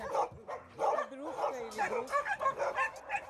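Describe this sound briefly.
Several dogs whining, yelping and barking at once in a dense, continuous chorus of rising and falling calls with sharp barks mixed in.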